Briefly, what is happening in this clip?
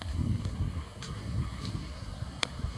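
Wind buffeting the microphone outdoors, an uneven low rumble that swells and eases, with a scatter of short, sharp clicks at irregular moments.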